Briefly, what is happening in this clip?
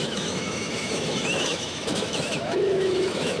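Radio-controlled monster truck driving over a dirt track: its drive motor and gears whine over a steady running noise.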